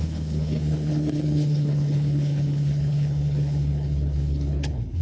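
Nissan 350Z's V6 engine running steadily at a fast idle just after starting, then a sharp click about four and a half seconds in and the engine dies away and stops. It is a test run after the starter and alternator wiring was redone to cure its hard starting.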